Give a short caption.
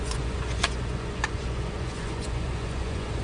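Steady low rumble inside a car cabin, with a few short sharp clicks of a plastic fork picking at food in a takeout bowl.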